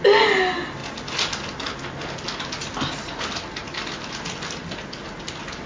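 A short vocal exclamation with a falling pitch about a quarter second in, then scattered soft crackles and clicks as a cooked crab leg's shell is worked apart and the meat is pulled out and dipped in butter sauce.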